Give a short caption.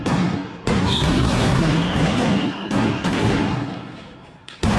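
Mascletà: a dense, unbroken barrage of ground-level firecrackers banging one on top of another.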